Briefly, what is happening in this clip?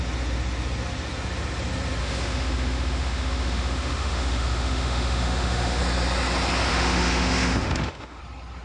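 Loram rail grinder train passing close below: a steady diesel engine drone under a harsh grinding hiss from its grinding stones on the rail.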